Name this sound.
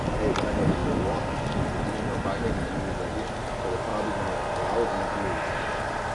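police radio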